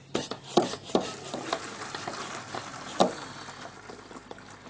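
A scatter of clicks and knocks from objects being handled, with a light rustling hiss, the sharpest knocks about a second in and at about three seconds, then dying away.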